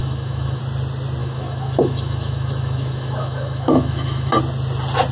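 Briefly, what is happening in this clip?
Four light knocks of a candle and dishes being handled on a tabletop as the coated candle is lifted off its saucer, over a steady low hum.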